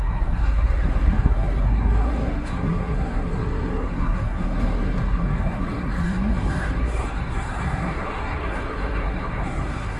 楊浦區五角場, Shanghai - in the Street
in the Street, traffic sound, Binaural recording, Zoom H6+ Soundman OKM II
20 November, ~00:00